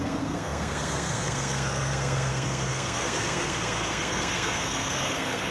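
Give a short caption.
Heavy diesel trucks, a Cummins-powered Kenworth, a Hino 700 tipper and a Mack, passing one after another at low speed in convoy. Their engine notes shift in pitch as each truck goes by, over steady tyre and road noise.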